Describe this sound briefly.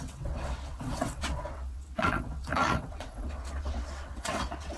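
Workshop handling noises: scattered clicks, knocks and scrapes of metal as Suzuki DR-Z400 front fork legs are slid up through the aluminium triple clamps and the clamp bolts are worked with a hand tool.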